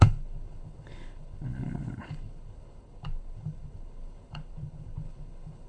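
Computer keyboard and mouse clicks: two loud, sharp clicks just after the start, then a few fainter, widely spaced ticks.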